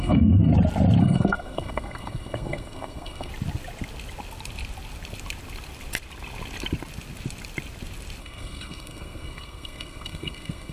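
Underwater sound heard through a camera housing on a breath-hold spearfishing dive: a loud low rush of moving water about half a second in, a single sharp click a little past the middle, and faint crackling the rest of the time.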